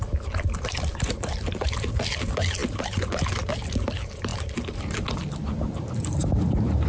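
Guinea pigs chewing fresh kale up close: a fast, irregular run of small crisp crunches and nibbles. A soft low thump stands out about six and a half seconds in.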